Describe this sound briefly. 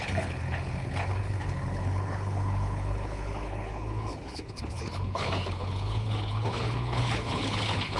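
Diesel engine of a JCB backhoe loader running steadily as it works among broken stone slabs, with scattered clinks and knocks of stone.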